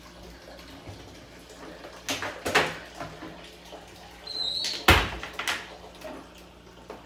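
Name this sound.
kitchen clatter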